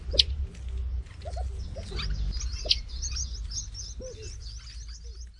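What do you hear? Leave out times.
Edwards's pheasant chicks peeping in short, high chirps, mixed with low soft calls, over a steady low rumble.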